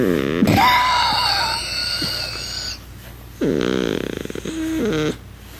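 Beagle puppy making its 'purring' sound: three drawn-out, snore-like breaths of about two seconds each, a little apart. A sharp click, the loudest moment, comes about half a second in, followed by a brief higher tone.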